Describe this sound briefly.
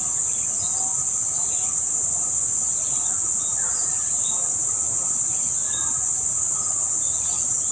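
Steady high-pitched drone of insects with no break, and many faint short bird chirps scattered through it.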